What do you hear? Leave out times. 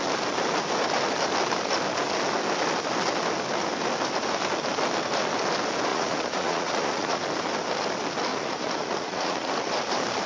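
Steady rush of wind and road noise from a Yamaha XT1200Z Super Ténéré motorcycle riding at speed, heard from behind its windscreen.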